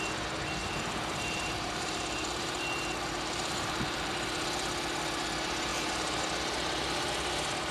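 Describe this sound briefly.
Claas Jaguar 970 forage harvester's V8 engine running under load while it chops sorghum: a steady, loud drone with a steady hum through it.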